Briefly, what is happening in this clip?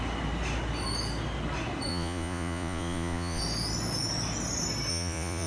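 Tokyo Metro Ginza Line subway train pulling in alongside the platform.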